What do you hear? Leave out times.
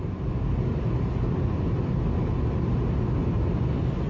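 Steady low rumble of road and engine noise inside the cabin of a Volvo S60 T3 with a 1.5-litre petrol engine and automatic gearbox, cruising at about 100 km/h on a motorway.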